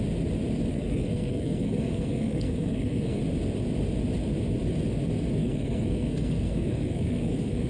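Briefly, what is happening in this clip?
Steady low rumble inside the cabin of an Airbus A321-211 on approach to land, the noise of its CFM56 turbofan engines and airflow along the fuselage, with a faint steady hum running underneath.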